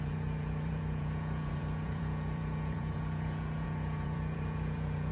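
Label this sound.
hum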